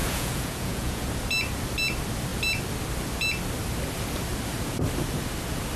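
Handheld RF radiation meter beeping four times, short high beeps at uneven spacing, as its buttons are pressed. A single knock from handling the meter follows about a second and a half later and is the loudest sound.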